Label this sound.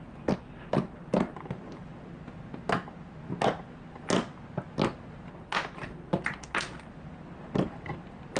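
slime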